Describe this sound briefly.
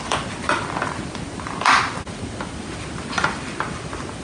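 Metal binding rings clicking shut as they are pushed closed through the punched holes of a stack of card pages.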